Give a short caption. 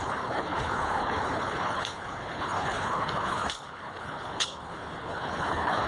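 Four short, sharp knocks of bamboo poles shifting against each other as a person climbs inside a pole-frame sphere, over a steady hiss of outdoor background noise.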